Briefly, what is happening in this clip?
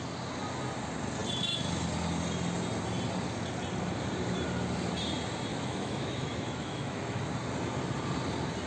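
Busy city road traffic passing close: a steady rush of tyre and engine noise.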